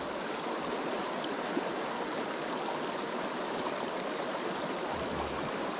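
A small mountain stream rushing over rocks in shallow riffles, a steady, even rush of water.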